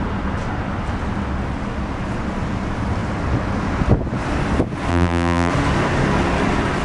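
Street traffic beside a bus road: a bus engine running with tyre and road noise, and two short thumps about three and a half and four and a half seconds in.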